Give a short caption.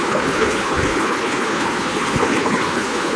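Shallow river riffle: water rushing steadily over and between rocks.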